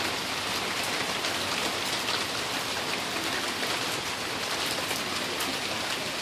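Steady rain falling on a wet concrete walkway and puddles, with faint scattered drip ticks.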